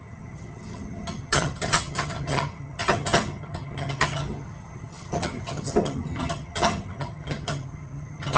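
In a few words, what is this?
knocks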